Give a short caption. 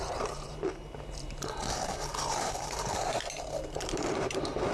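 A person biting and chewing chunks of frozen purple ice, with dense, irregular crunching and crackling, over a steady low hum.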